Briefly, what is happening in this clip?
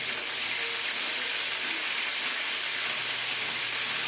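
Chicken drumsticks frying in hot oil in a shallow pan: a steady, dense sizzling hiss.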